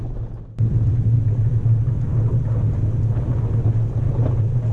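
Steady low rumble of a vehicle's engine and tyres, heard from inside the cab, as it pulls off a rough road onto dirt and gravel. The rumble steps up suddenly about half a second in.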